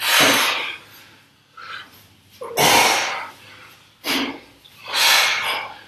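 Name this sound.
breathing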